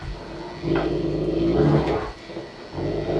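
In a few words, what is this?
dog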